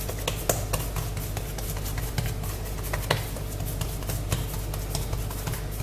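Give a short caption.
Hands pressing and patting bread dough flat on a granite countertop: scattered soft pats and taps, with a couple of sharper knocks, over a steady low hum.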